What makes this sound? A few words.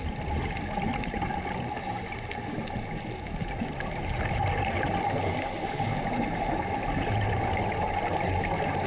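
scuba bubbles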